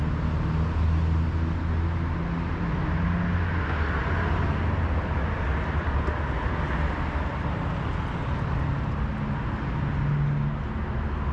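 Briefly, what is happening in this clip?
Street traffic.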